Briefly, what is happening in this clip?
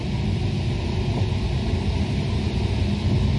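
Rubber-tyred Paris Métro Line 1 train running through a tunnel.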